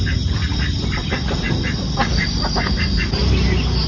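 Night insects, crickets among them, chirring steadily in a high, thin chorus, with faint scattered ticks beneath.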